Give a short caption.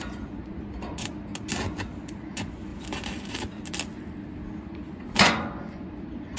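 Stick (arc) welder crackling in two short spells as the electrode burns against steel rebar.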